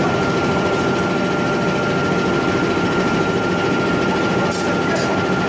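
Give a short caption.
Furnace air blower running steadily, a constant high whine over an even noise.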